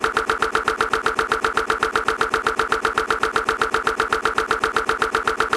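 A short sound snippet looped over and over very fast, about seven identical repeats a second, making a steady buzzing, engine-like stutter.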